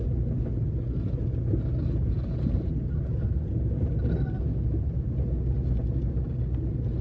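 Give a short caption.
Vehicle engine running steadily with road noise, heard from inside the cab while driving a rough dirt track.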